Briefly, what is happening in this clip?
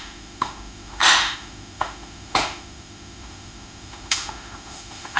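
A string of sharp clicks with a short ring after each, unevenly spaced.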